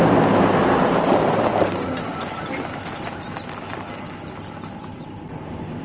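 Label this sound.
jeep engine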